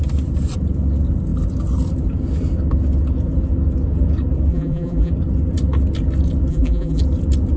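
Chewing and small clicks of a plastic fork and sauce cup while eating chicken wings, over the steady low hum of the car running.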